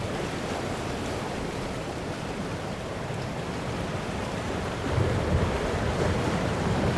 Île Renote, Trégastel, France - Waves crushing on a rock [Ile Renote ]
Marée montante. les vagues viennent s'écraser contre le flanc d'un rocher.
Rising tide. the waves crash against the side of a rock.
April 2019.
France métropolitaine, France